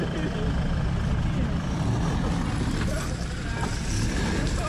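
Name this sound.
pickup truck engine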